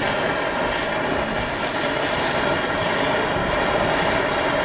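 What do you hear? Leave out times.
Handheld gas torch on a blue fuel canister burning with a steady rushing noise, its flame heating a wire splice for soldering.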